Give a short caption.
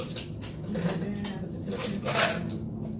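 Scattered clicks and clinks of plates, utensils and seafood shells being handled while eating crab legs and lobster, a few sharp ones spread through.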